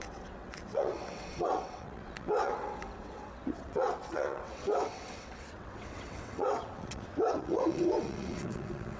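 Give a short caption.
A dog barking repeatedly in short barks, often a few close together, with brief pauses between runs.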